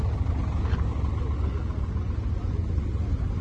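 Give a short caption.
Vehicle engines running with a steady low rumble and road noise.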